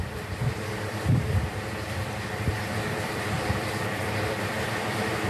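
Several electric fans running together, a pedestal fan and two small LED-bladed desk fans, giving a steady motor hum and whir of spinning blades. A few soft low bumps come through, the clearest about a second in.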